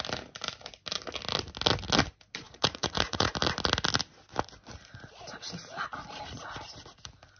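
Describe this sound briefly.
Long acrylic nails rapidly tapping and scratching on ridged, metallic-finish phone cases, a dense stream of clicks and scrapes.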